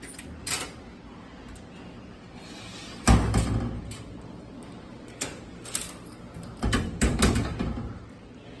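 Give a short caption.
Coin-operated metal locker being locked: scattered clicks and knocks from the coin, the lock and the key.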